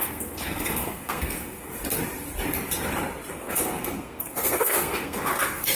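Metal evaporated-milk can scraping and knocking against the rim of a glass mixing bowl as it is drained into the bowl. Irregular scrapes and clinks, loudest about four and a half seconds in.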